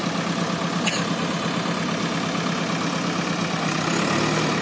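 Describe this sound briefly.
JCB backhoe loader's diesel engine running steadily with a fast, even pulse.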